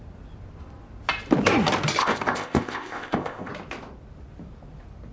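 A burst of crashing and clattering, with sharp knocks and breaking sounds, starting about a second in and lasting roughly two and a half seconds.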